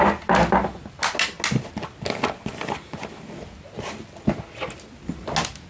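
Intermittent rustling and a few light knocks from handling the boots and their packaging. The loudest comes right at the start, then short scattered rustles and clicks with quiet gaps between.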